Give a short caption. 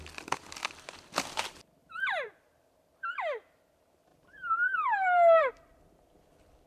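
Footsteps through dry brush.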